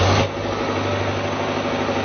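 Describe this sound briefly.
Lister four-cylinder diesel generator set being started. A low hum dies away, a single click follows.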